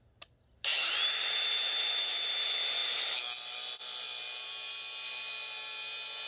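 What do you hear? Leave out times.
DeWalt cordless angle grinder: a click.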